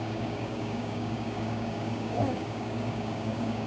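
A steady low mechanical hum made of several even tones, with one short falling vocal sound about halfway through.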